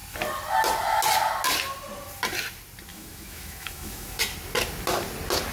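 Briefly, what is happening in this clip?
Metal spatula scraping and clinking against a wok while squid and chilies are stir-fried.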